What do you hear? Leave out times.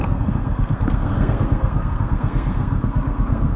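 Motorcycle engine idling with a steady, rapid low putter.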